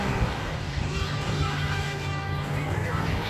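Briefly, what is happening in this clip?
Tow truck stuck in deep snow, its engine revving as the wheels spin.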